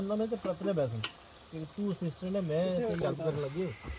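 Kebab patties sizzling on a hot slate slab over a wood fire, under people talking, with one sharp click about a second in.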